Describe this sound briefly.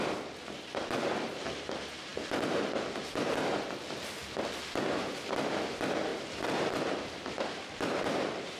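Firecrackers and fireworks going off in a dense, irregular string of sharp bangs and crackling.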